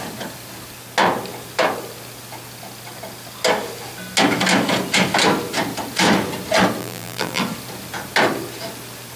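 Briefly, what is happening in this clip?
Sharp metal taps in clusters.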